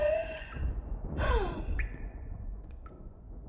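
A woman's laugh tailing off: a short held vocal tone, then a falling sigh about a second in.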